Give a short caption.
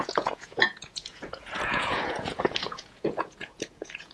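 Close-miked eating: crisp crunching bites and chewing in quick succession, including bites of raw cucumber slices.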